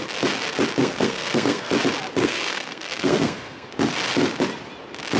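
Fireworks barrage firing in quick succession: sharp bangs of shots and bursts, about three to four a second, with a brief lull about two-thirds of the way through.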